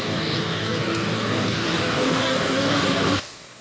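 Steady low rumble of distant road traffic, with a faint hum, that cuts off suddenly about three and a half seconds in, leaving near silence.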